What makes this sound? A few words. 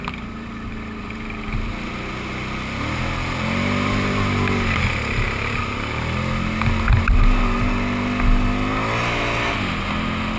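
ATV engine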